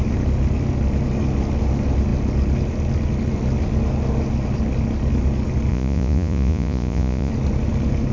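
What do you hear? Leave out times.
A vintage Fiat race car's engine idling steadily, heard from on board.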